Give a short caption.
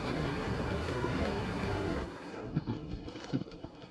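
Stream water rushing over rocks, a steady noisy rush.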